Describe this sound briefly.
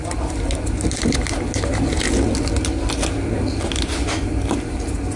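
Clear plastic bags around small figures crinkling as they are handled and set down on a table: scattered light crackles.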